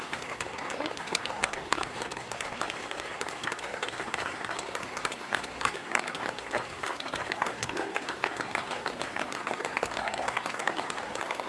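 Crowd applauding: dense, steady clapping from many hands.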